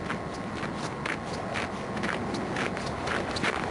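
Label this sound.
footsteps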